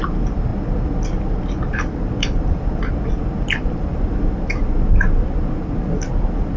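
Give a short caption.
Close-up gum chewing.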